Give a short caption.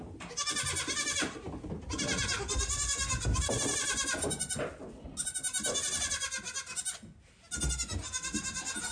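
Goat kids bleating over and over, one high, wavering bleat after another with short gaps between them, about twenty calls in all.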